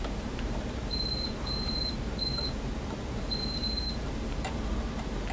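Multimeter continuity beeper giving five short, high, steady beeps, the last two nearly back to back, each time the test probe touches a pin wired to the other lead: the beep signals an electrical connection. A sharp click about four and a half seconds in.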